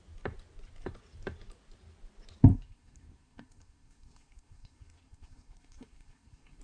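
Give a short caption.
Close-miked eating of spicy noodles and enoki mushrooms.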